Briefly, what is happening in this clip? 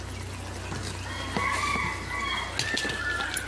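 Domestic fowl calling a few times in the background.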